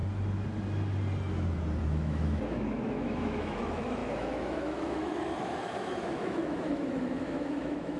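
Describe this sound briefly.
A train passing.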